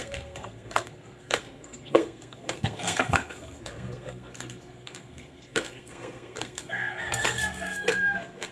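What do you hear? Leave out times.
Close-miked chewing of raw, uncooked Dinurado white rice: many sharp crunches of the hard grains cracking between the teeth.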